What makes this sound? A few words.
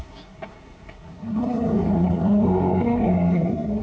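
elephant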